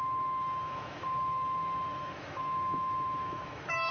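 Railway level crossing warning alarm sounding a steady high beep in long pulses with short breaks between them. About four seconds in, a lower horn-like tone with overtones sounds for about a second and stops briefly near the end.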